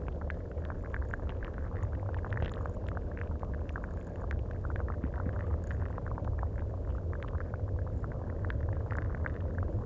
Soundscapes > Nature
Underwater - seashore
Underwater during low tide, in France
field-recording, ocean, shore, underwater, seaside, sea